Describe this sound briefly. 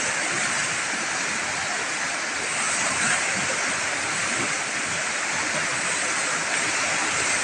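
Muddy floodwater of a river swollen by heavy rain, rushing and churning over rapids: a steady, even rush of turbulent water.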